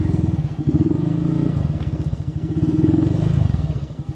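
Honda Monkey 125's single-cylinder four-stroke engine idling, freshly started after three months in storage. Its revs rise briefly twice, about a second in and again around three seconds in.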